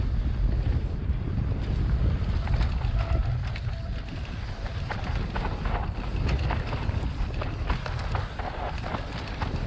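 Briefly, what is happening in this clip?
Wind buffeting a helmet-mounted camera's microphone during a fast mountain bike descent on a dirt singletrack, a constant low rumble.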